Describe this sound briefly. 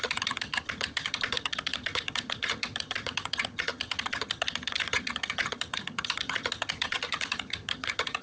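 Fast, continuous typing on a GMMK Pro mechanical keyboard with lubed and filmed Glorious Panda tactile switches in an aluminium plate, a dense run of key clacks.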